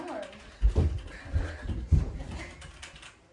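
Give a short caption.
Indoor mini hoop play.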